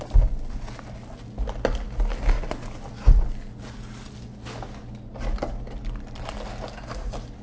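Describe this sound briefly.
Trading card packs' wrappers crinkling and cardboard hobby boxes rustling and tearing as boxes are opened and the packs are handled and stacked, in irregular bursts.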